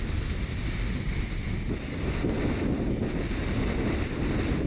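Wind rushing over the microphone of a camera moving fast down a wet road on a downhill longboard, a steady loud rumble. It is the sound of the rider's speed.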